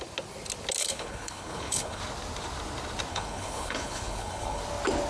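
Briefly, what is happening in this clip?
Metal clicks and clinks from a ratchet wrench and the battery cable lugs being worked off the terminal stud of a car battery. A few sharp clicks stand out.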